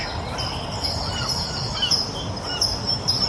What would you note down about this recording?
The Bird Sanctuary at Lake Merritt in Oakland, California from Dawn Chorus starting at 5:34am to roughly 6:20am. The recording was made with a pair of Lom Usi Pro microphones in X/Y configuration mixed with Sound Professionals SP-TFB-2 in-ear binaural mics.